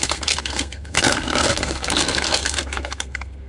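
Clear plastic bag of small toy parts crinkling as it is handled and turned over, in stretches through the middle, with a single sharp click near the end.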